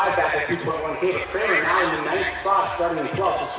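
Several voices shouting and calling out in bursts, the cheering of coaches and spectators along a cross-country ski course.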